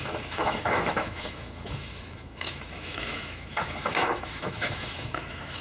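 Thin coloring-book pages rustling as they are turned by hand, a few short papery swishes with one sharp crackle about four seconds in.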